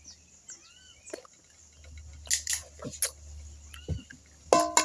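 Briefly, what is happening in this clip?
Crab shells being cracked and eaten at close range: scattered crunches and clicks, with several sharp, loud cracks. Small birds chirp throughout.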